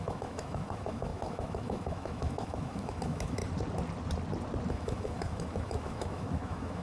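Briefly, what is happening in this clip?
Knife chopping raw beef into mince on a bamboo cutting board.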